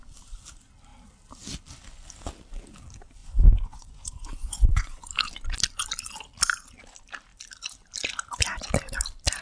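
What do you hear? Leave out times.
Close-miked chewing of a soft, marshmallow-like bubble gum: irregular wet smacks and clicks.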